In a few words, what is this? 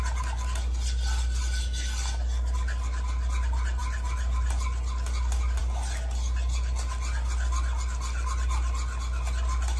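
whisk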